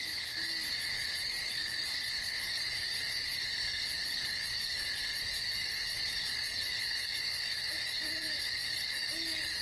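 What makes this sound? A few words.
insects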